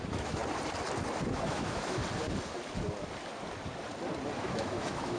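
Small sea waves washing and splashing over a shallow rocky shore, with wind buffeting the microphone in irregular gusts.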